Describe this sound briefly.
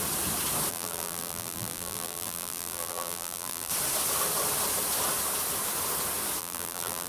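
Rain falling steadily in a thunderstorm: an even, unbroken hiss with no strong claps of thunder.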